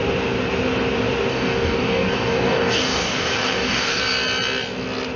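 Table saw with a dado blade stack running with a steady hum, then cutting a dado into a pine board: a harsher, higher cutting noise joins about two and a half seconds in and lasts about two seconds. The sound fades near the end.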